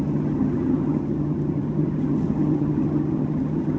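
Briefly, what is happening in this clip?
Steady engine and airflow noise inside the cabin of a Ryanair Boeing 737-800 in the climb after take-off: a deep, even hum with a faint higher tone over it.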